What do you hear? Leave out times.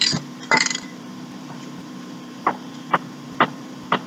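Clinks and clatter of hard objects being handled, ending in a sharper knock.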